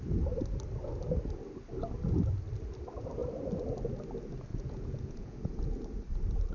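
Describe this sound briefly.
Underwater sound picked up through an action camera's waterproof housing.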